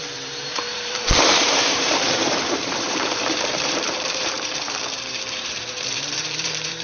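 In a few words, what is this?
vacuum cleaner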